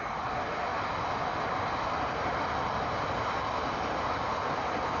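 Yamagata Shinkansen train passing close by: a loud, steady rushing noise that holds at full strength.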